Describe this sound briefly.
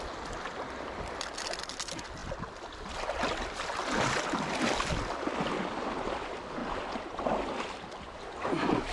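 Wind buffeting the microphone over a steady wash of shallow seawater, with irregular splashes as someone wades through it.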